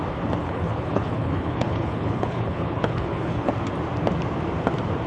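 Steady hum of expressway traffic running beneath the bridge, with even footsteps on the bridge deck a little under two a second.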